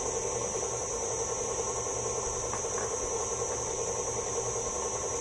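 KitchenAid Artisan stand mixer running at a steady speed, its motor giving a constant hum.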